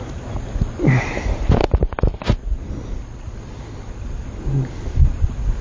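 Handling noise as a small fish is taken out of a landing net: a short sniff, then a quick run of five or six sharp knocks and clicks about two seconds in, and a single light tap near the end.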